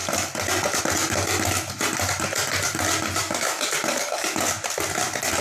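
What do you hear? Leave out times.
Wire whisk beating eggs and powdered sugar in a plastic bowl: a quick, continuous run of light clicks and taps as the wires strike and scrape the bowl.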